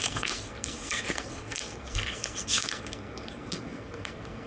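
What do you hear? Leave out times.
Trading cards and pack wrappers being handled: faint, irregular crinkles, rustles and small clicks.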